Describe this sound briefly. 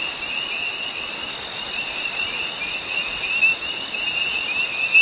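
Crickets chirping in a summer night chorus.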